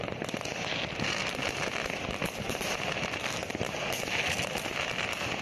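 Many consumer fireworks rockets and firecrackers going off at once: a dense, unbroken crackle of bangs and pops with no pause.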